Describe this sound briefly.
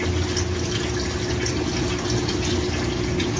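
Water trickling and dripping in a shallow fish-breeding tank, with small scattered drips over a steady low hum.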